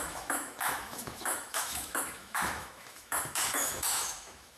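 Table tennis rally: the ball clicking sharply off the paddles and the table in a quick exchange, about two to three hits a second at an uneven pace.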